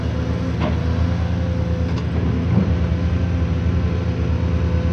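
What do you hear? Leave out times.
Cat 340D hydraulic excavator's diesel engine running steadily under load as the machine swings and lifts its loaded bucket, with a dump truck's diesel idling alongside. A few brief knocks stand out.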